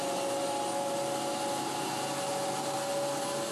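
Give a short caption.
An aircraft tug towing an Airbus Beluga transport plane.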